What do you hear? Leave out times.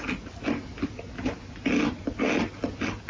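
A person chewing a mouthful of crispy air-fried battered haddock fillet: faint, irregular crunches of the batter throughout.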